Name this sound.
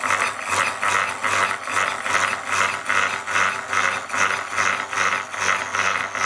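milling machine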